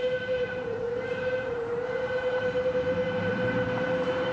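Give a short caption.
Steam locomotive whistle sounding for a grade crossing.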